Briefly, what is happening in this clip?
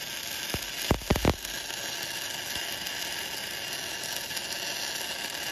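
Stick welding arc on a 6010 rod burning a downhill root pass in the pipe bevel, crackling and hissing steadily.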